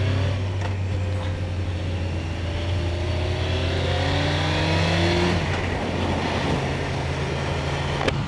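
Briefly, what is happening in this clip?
Motorcycle engine running under way, recorded from a camera on the bike, with a steady hum and road noise.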